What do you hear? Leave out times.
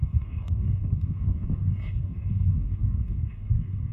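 Wind rumbling on the microphone.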